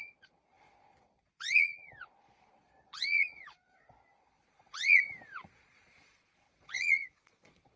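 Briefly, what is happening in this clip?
A very young kitten mewing.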